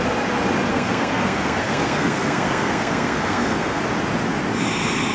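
Montreal Metro Azur train on rubber tyres running along the station platform and slowing, a steady loud rolling noise echoing in the underground station. A short high-pitched sound joins in near the end.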